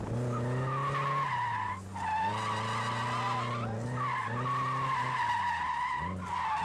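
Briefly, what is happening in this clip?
Nissan 240SX heard from inside the cabin while driven hard.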